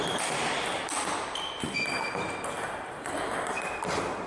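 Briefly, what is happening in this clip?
Table tennis multiball drill.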